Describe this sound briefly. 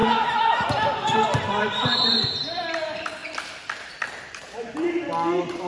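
Basketball bouncing on a hard indoor court as it is dribbled, mixed with indistinct shouting from the players, all echoing in a large gym hall.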